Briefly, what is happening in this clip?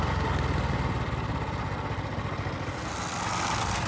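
Vezdekos TS 1000 walk-behind brush mower running under load, its petrol engine going steadily while the blades chop through dense weeds and brush with a constant clatter of stalks and twigs being hit and thrown.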